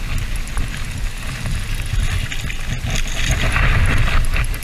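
Wind rumbling on the body-mounted camera's microphone, with the rustle of a winter jacket and gloves as an angler holds a bent spinning rod against a hooked fish. A louder rush of noise swells about four seconds in.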